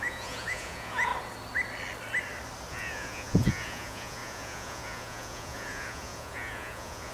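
Pied avocets calling: a run of short, rising notes about two a second, then softer chattering calls. A single low thump about three and a half seconds in.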